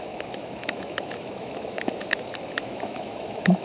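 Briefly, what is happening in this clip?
Steady rush of flowing river water, with scattered sharp clicks and knocks as a small fish is landed and unhooked by hand.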